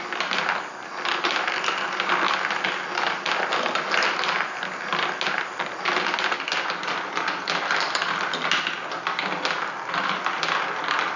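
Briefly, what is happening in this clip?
A motorized marble machine running: a steady mechanical hum under a constant stream of clicks and taps as marbles roll along its tracks and drop and knock against one another.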